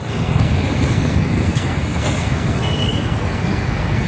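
Steady low rumbling outdoor background noise with no distinct event in it.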